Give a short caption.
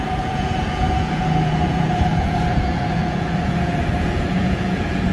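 A freight train of tank wagons, hauled by a Captrain TRAXX electric locomotive, approaches and passes.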